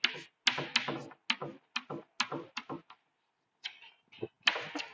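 Chalk on a blackboard drawing a dashed line: a quick series of short chalk taps and scrapes, about three a second, with a brief pause a little past halfway.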